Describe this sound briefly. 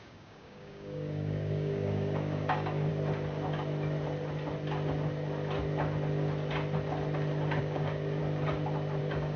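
Candy Grand'O Vita washing machine tumbling a wash load.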